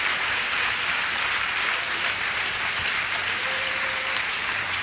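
Congregation clapping their hands in steady, even applause.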